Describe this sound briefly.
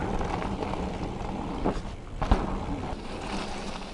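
Specialized Turbo Levo electric mountain bike ridden along a dirt trail.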